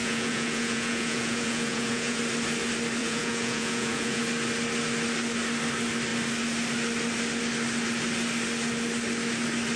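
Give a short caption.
Mikron VCE800ProX milling machine, its spindle running at constant speed while a small end mill cuts a shallow path into a metal block: one steady tone over an even hiss.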